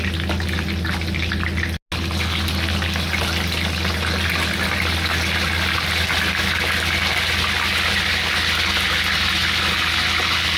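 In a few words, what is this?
frying fish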